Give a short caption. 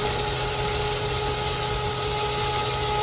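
Diesel freight train locomotive running steadily: a constant low engine rumble with a steady whine over it.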